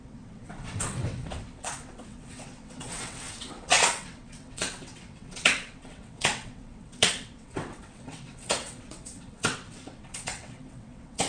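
Trading cards being handled: a series of sharp snaps, about one every three-quarters of a second, starting about three and a half seconds in, with a few softer clicks before.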